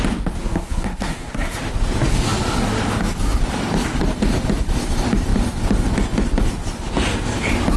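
Hand-writing on a board: a busy, irregular run of taps and scratches with no speech.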